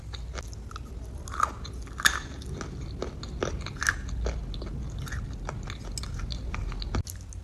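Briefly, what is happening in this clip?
Close-miked eating sounds: chewing, biting and wet mouth smacks on spoonfuls of soft food, with sharp clicks scattered throughout.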